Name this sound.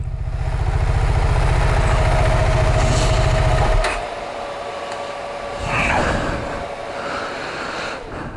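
motorcycle engine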